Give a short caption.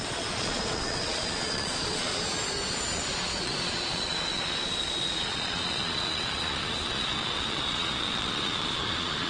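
English Electric Canberra's twin Rolls-Royce Avon turbojets running loud as the aircraft taxis close by: a high whine over a rushing roar.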